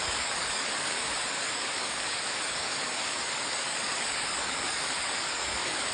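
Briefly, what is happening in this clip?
Waterfall: a steady, dense rush of water pouring down over rock.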